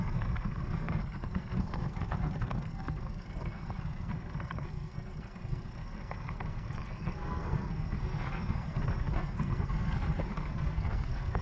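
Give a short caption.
Electric mountain bike ridden along a gravel track: tyres crunching over loose stones with scattered small clicks, over a steady low rumble.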